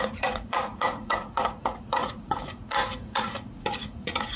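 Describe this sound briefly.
A metal spoon scraping and knocking against the inside of a steel mixer-grinder jar, scooping out thick ground rice-and-jaggery batter.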